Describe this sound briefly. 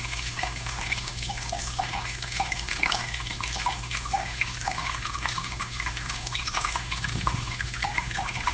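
Small tabletop cement waterfall fountain running: thin streams of water trickling and splashing steadily into its basin.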